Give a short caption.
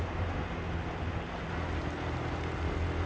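Yamaha R15 V2's single-cylinder four-stroke engine running steadily at high revs, around 8,000 rpm, while the motorcycle cruises at speed inside a road tunnel.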